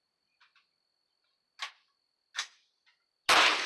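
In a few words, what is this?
rifle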